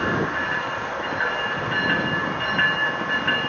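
Amtrak Empire Builder passenger train approaching from a distance: a steady low rumble with thin, steady high-pitched tones over it.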